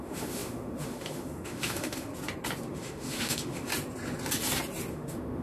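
Paper rustling and crinkling: a red paper lai see envelope being opened by hand and a banknote slid out, in light, irregular crackles.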